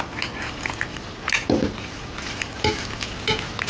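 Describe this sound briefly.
Close-up eating sounds of a man eating rice and pork curry by hand.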